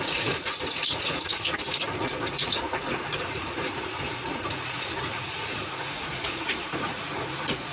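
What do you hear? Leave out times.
Puri deep-frying in hot oil in a kadhai: a steady sizzle.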